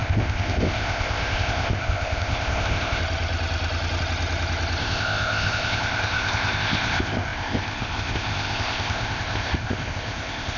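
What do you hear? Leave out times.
2017 Honda NC750X's parallel-twin engine idling steadily, with a few brief knocks along the way.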